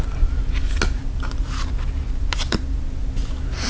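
Oracle cards being dealt one at a time onto a reading mat: a handful of light clicks and taps as the cards are pulled from the deck and set down, with a short brushing slide of card on mat about three and a half seconds in.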